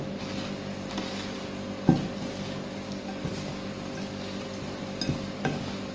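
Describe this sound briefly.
Wooden spoon stirring a wet tuna-ball mixture in a glass bowl, with scattered sharp knocks of the spoon against the glass, over a steady low hum.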